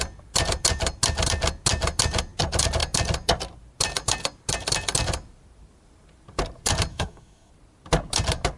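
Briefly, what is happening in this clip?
Manual typewriter being typed on.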